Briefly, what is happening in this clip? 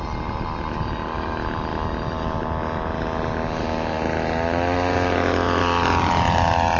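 A large radio-control model MiG-3 flying overhead on its 50 cc gasoline engine, the engine and propeller running steadily. The pitch rises and falls several times as the plane passes and the throttle changes.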